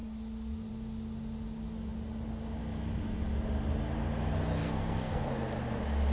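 Mercedes-AMG G 63's twin-turbo V8 accelerating hard, its pitch climbing and dropping through gear changes as it gets louder. Near the end a loud rushing hiss of water spray joins it as the tyres reach the wet surface.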